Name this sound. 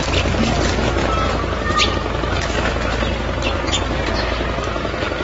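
sparrow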